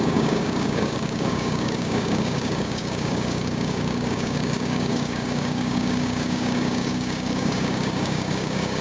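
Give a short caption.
Kemp chipper-shredder running steadily on its small engine while branches are fed into the hopper and shredded; the engine note wavers slightly as the branches go in.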